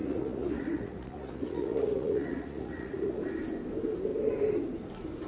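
Domestic pigeons cooing: a steady, wavering low coo that carries on without a break.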